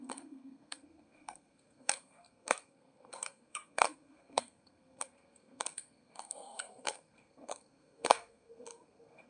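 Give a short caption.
Raw basmati rice grains crunched between the teeth, close to the microphone.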